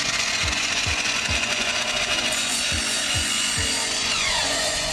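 Evolution sliding compound miter saw with a multi-material blade, running and cutting through a wooden board: a loud, steady sawing noise. Near the end a falling whine as the blade winds down.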